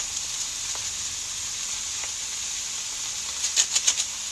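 Fried rice with diced ham and mixed vegetables sizzling steadily in a wok. About three and a half seconds in comes a quick run of scrapes and taps as a spatula stirs the rice against the pan.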